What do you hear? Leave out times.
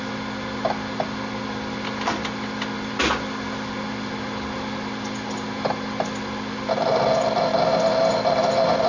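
Four WD Black 4 TB 7200 rpm hard drives (WD4004FZWX) spinning with a steady hum and a few single head-seek clicks.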